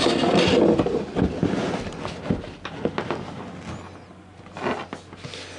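Cardboard packaging and paper booklets being handled: an inner box slid out of its cardboard sleeve with rubbing, scraping and small clicks, busiest in the first two seconds, then fainter handling with a brief rustle near the five-second mark.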